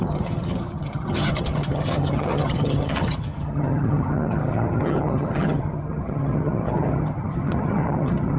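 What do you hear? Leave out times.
Tools and gear being handled in a work van's cargo area: repeated metal clinks, rattles and knocks, over a steady low background rumble.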